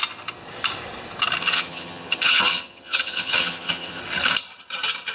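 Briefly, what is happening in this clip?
Flat steel recoil-starter spring of a Honda HRA214 being wound by hand into its plastic rewind housing: irregular metallic clinks, scrapes and rattles as the spring strip rubs and taps against the housing.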